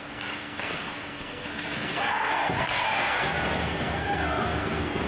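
Ice hockey play at the goal: one hard slam about three seconds in, during a scramble in front of the net, with players shouting around it.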